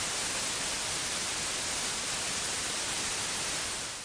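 Gray noise: randomized white noise processed through an equal-loudness curve so that all frequencies sound equally loud, playing as a steady, even hiss.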